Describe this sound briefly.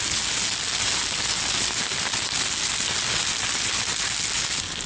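Frenched lamb rib chops sizzling on a hot metal griddle plate over a fire: a dense, steady frying hiss with fine spitting crackles.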